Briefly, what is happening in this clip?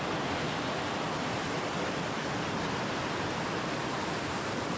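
Mountain creek rushing over rocks in small cascades.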